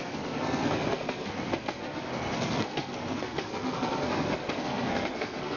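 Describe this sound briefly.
Harz narrow-gauge steam train, with 2-10-2 tank locomotive 99 7241-5 pulling coaches, approaching and passing at close range.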